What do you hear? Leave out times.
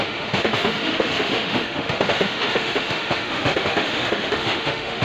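Pakistan Railways express train passing at speed over a level crossing.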